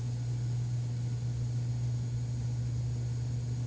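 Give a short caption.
Cabin noise of an ATR 72-600 at takeoff power: its Pratt & Whitney PW127M turboprops and six-blade propellers drone loud and steady. A strong low hum sits at the propeller blade rate through the takeoff roll and climb-out.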